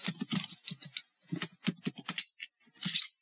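Typing on a computer keyboard: quick, irregular runs of key clicks with short pauses between them, as a username and then a password are keyed in.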